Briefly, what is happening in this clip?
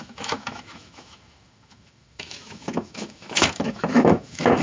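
Plastic model parts and a wooden strip being handled and pressed together on a plywood work board.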